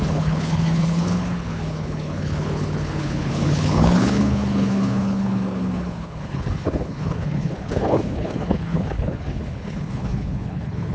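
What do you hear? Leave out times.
Airboat engine and big air propeller running steadily.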